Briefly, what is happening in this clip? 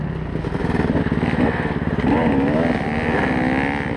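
Honda CRF four-stroke dirt bike engine heard close up from on the bike, revving up and down on a tight trail.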